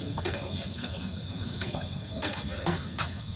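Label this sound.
kitchenware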